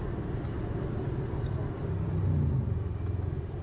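Steady low rumble of road traffic, with a passing vehicle swelling louder about two seconds in, and a few light ticks.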